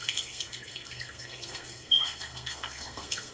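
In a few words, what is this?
water tap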